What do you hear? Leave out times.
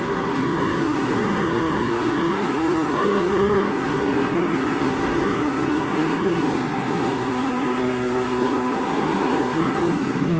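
Two car burnouts. A Chevy C10 pickup's engine is held at high revs while its rear tyres spin and squeal.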